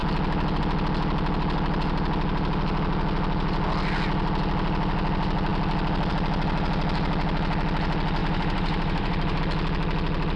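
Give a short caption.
Engine of an irrigation tubewell pump running loud and steady with a rapid, even beat, while water gushes from the outlet pipe into the tank.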